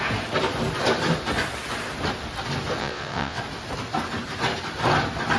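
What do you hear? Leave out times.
Steel wheelbarrow of wet concrete rattling over rebar mesh and being tipped, the concrete sliding out with a wet scrape.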